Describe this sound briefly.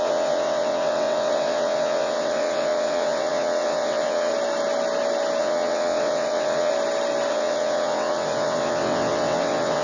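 Walk-behind concrete floor grinder polishing a concrete slab with resin-bond diamond pads. It runs steadily.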